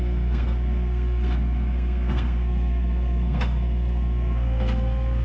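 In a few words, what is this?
tracked machine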